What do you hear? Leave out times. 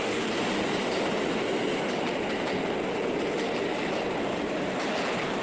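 New York City subway trains running through an underground station, a loud continuous rumble of cars on the rails. Steady high-pitched wheel squeal comes and goes several times.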